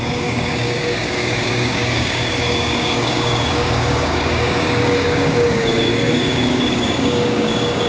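Northern Class 195 Civity diesel multiple unit running slowly into the platform as it arrives to stop, a steady rumble with a thin high-pitched squeal and a lower hum held over it.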